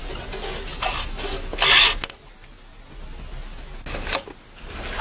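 Rustling and handling noise, swelling twice in the first two seconds, with two sharp clicks, one just after two seconds and one a little past four seconds.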